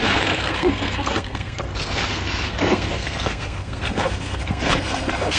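Clear plastic packaging crinkling and rustling as it is pulled off a new folding camping chair in its fabric carry bag, in uneven bursts.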